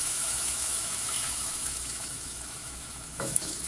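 Sofrito of onion, garlic and cubanela pepper sizzling in a pot, the sizzle slowly dying down as milk is poured in, then a wooden spoon stirring the milk with a short knock against the pot about three and a half seconds in.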